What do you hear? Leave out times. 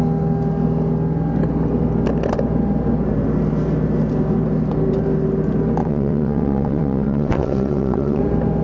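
Compact excavator's diesel engine running steadily under load, with hydraulic whine that comes and goes as the boom and ripper tooth work. A few sharp cracks and knocks stand out as the tooth tears a pine stump and its roots out of the ground.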